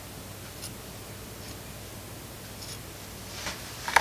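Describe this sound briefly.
Chef's knife chopping dark chocolate on a cutting board.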